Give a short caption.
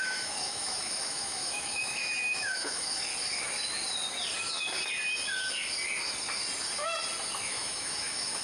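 Steady high-pitched drone of insects.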